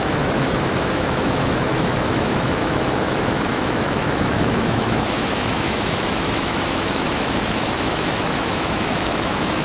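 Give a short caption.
Nitro glow engine of a .120-size model sport plane running in flight, heard close up from a camera mounted right beside it, with its propeller.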